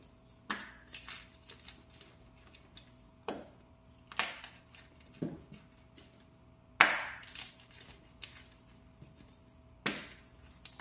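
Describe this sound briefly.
Pressed powder blocks crushed by hand: irregular sharp crunches, some in quick clusters with short crumbling trails.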